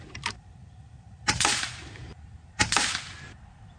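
FX Impact M4 .22 PCP air rifle, fitted with its LDC moderator, firing two shots about a second and a half apart, each a sharp crack with a short fading tail. A lighter click comes about half a second in. It is shooting 15-grain pellets at about 950 feet per second on its hot factory setting.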